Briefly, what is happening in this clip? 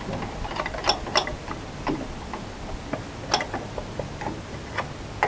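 Irregular light clicks and taps of a metal tool against a lawn tractor's small engine, as mouse-nest debris is picked and dug out.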